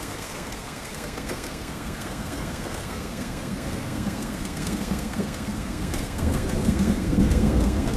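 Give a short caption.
Heavy rain falling steadily.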